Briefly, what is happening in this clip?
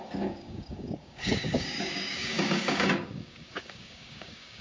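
Cordless drill running in two bursts.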